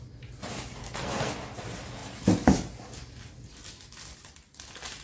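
Small plastic parts bag crinkling and rustling as it is handled and opened, with one brief louder noise about two and a half seconds in.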